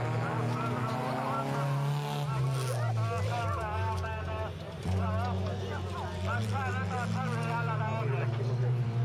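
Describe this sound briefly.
Folkrace cars' engines running hard on a dirt track, their pitch rising and falling as the drivers accelerate and lift through the corners.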